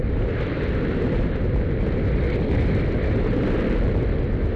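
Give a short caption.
Wind buffeting a helmet-mounted camera's microphone during a parachute descent, a loud, steady rushing with gusty flutter.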